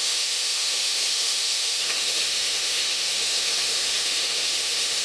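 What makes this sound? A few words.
frying food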